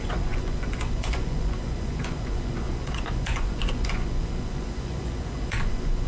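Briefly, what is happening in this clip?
Typing on a computer keyboard: irregular single keystrokes and short runs of keys.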